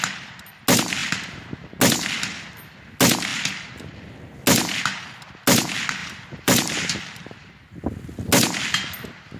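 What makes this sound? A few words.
rifle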